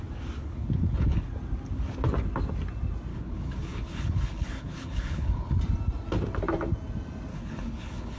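Hand work at a pickup's wheel: low rubbing and scraping, with two sharp metal clinks that ring briefly, one about one and a half seconds in and one about five and a half seconds in.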